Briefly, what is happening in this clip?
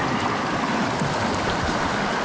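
A rocky mountain stream rushing steadily over stones.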